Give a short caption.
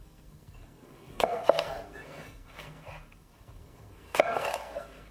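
Kitchen knife cutting through a crisp apple on a wooden cutting board: about five separate cuts, each a short crunch with a knock of the blade on the board.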